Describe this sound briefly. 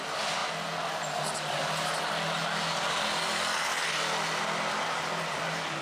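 Street traffic noise: a motor vehicle passes.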